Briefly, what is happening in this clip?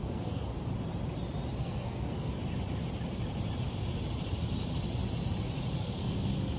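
Outdoor ambience.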